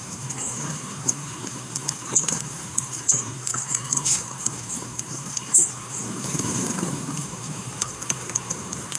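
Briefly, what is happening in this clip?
Finches feeding at a tray of sunflower seeds: rapid clicking and crunching of pecked and cracked seeds.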